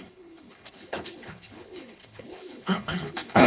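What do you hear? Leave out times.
Chickens clucking softly in low calls that rise and fall.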